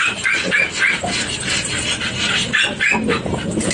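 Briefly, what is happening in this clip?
Two-month-old Shih Tzu puppies yelping in short, high-pitched calls that come in quick runs of three or four, several times over.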